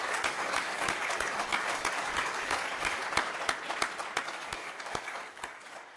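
Audience applauding, with one person's sharper, regular claps close to the microphone, about three a second. The applause thins out near the end.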